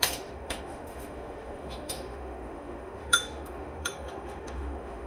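A metal utensil clinking and tapping against a ceramic bowl: about five light separate clicks, the two in the latter half ringing briefly.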